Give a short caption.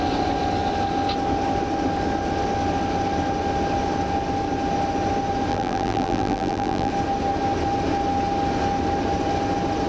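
Cab of an LDH1250 diesel-hydraulic locomotive under way.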